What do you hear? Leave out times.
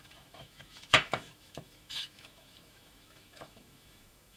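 Workbench handling sounds as the pieces of an old wooden knife handle are worked and set down: scattered knocks and clicks, one sharp knock the loudest.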